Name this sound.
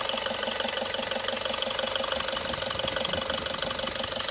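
diesel engine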